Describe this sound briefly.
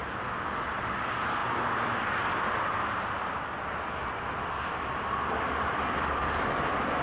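Steady road traffic noise with an articulated electric tram passing close by. The sound grows louder a little way in as the tram nears.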